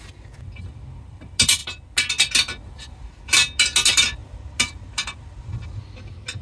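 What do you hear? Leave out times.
Small metal parts being handled: steel locking nuts being threaded onto a bolt through an aluminium angle bar and tightened with a spanner, with scattered clinks and scrapes of metal on metal.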